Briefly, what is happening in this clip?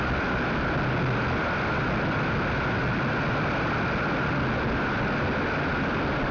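A 222 quadcopter's motors and propellers heard through its onboard camera's microphone: a loud, steady whine and buzz in flight.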